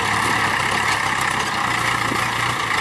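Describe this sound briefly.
Ford 6610 tractor's diesel engine running as it works a sugarcane grab loader, its pitch stepping up and down several times as the revs change.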